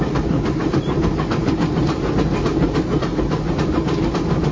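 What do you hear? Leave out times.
A Disneyland Railroad narrow-gauge steam locomotive running steadily under way, heard from inside its cab: a dense, fast rattle of the engine and wheels on the track over a steady low rumble.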